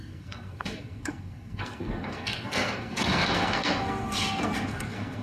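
Clicks and knocks from a plush-toy claw machine being played, over steady arcade background noise, with the loudest knock about three seconds in.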